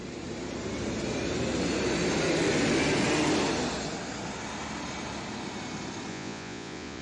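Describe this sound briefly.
Electric trolleybus pulling away from a stop and driving off.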